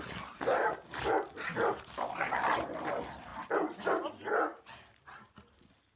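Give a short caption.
Dogs fighting, with repeated bursts of snarling and barking.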